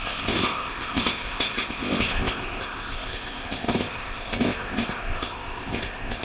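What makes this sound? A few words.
dirt bike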